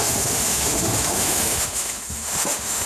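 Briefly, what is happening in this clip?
Plastic packaging wrap crinkling and rustling as it is handled.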